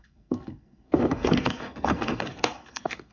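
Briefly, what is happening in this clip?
Paper and cardboard being handled: a card folder being opened and paper targets and cards slid out, giving rustling and scraping with a few light knocks.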